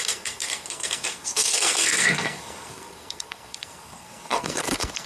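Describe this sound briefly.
Handling noise on a workbench: scattered clicks, knocks and scrapes.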